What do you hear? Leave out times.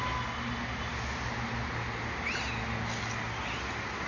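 Steady road-traffic noise of a city street: a continuous low rumble and hiss.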